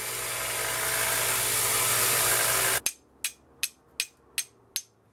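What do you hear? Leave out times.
Belt grinder running with a steady motor hum.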